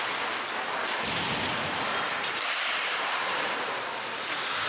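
Ice hockey game sound in an arena: a steady loud hiss of play and rink noise, with one dull heavy thud about a second in and a few faint clicks.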